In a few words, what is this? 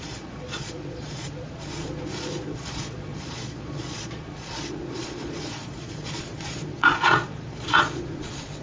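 brush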